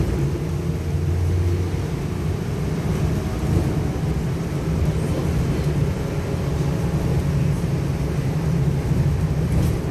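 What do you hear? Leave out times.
Trolza-5265.00 Megapolis trolleybus under way, heard from the passenger cabin: a steady low rumble of the moving vehicle.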